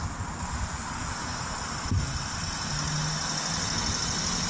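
Steady high-pitched insect chorus over a low rumble, with a single short bump about two seconds in.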